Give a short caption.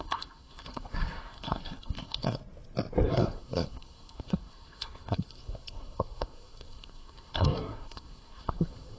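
Underwater sound picked up by a camera in the sea: water swishing and gurgling around the housing, with many scattered sharp clicks.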